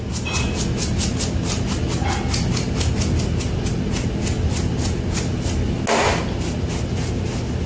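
Dry bristle brush swept quickly back and forth over the cap of a large wild Amanita calyptrata mushroom to clean it, soft rapid strokes about five a second. About six seconds in, a single sharp knock as the brush is laid down on the plastic cutting board.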